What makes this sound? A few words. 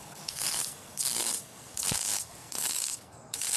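welder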